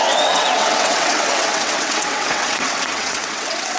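A large audience applauding, loudest at the start and gradually dying away.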